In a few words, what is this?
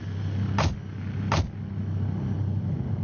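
rumble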